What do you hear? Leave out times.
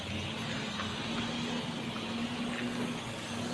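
A motor vehicle engine running steadily with a low hum, under a few light metallic knocks as a truck brake drum is worked onto its hub by hand.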